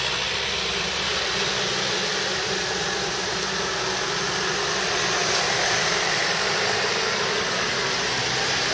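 Engines of ambulance vans running as the vans pull away and drive past at low speed, a steady engine sound under an even hiss.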